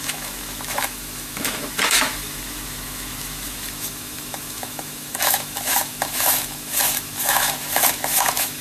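Scratchy scraping and dabbing of a tool working acrylic paint through a plastic stencil onto a paper page: a rapid, irregular run of short strokes begins about five and a half seconds in. Before that there is a single click about two seconds in.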